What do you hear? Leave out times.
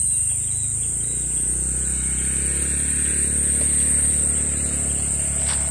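Insects shrilling in a steady, high-pitched, unbroken drone, with a faint low rumble underneath.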